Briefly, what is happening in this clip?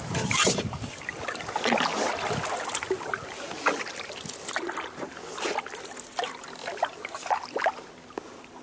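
Canoe paddling: a wooden paddle dipping and pulling at an uneven pace, with splashes and drips of water beside a cedar-strip canoe. Occasional sharp knocks break in.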